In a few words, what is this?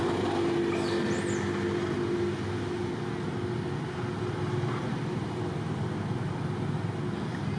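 vehicle engine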